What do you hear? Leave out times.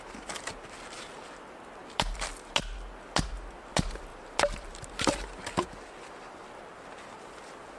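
Fixed-blade bushcraft knife splitting firewood.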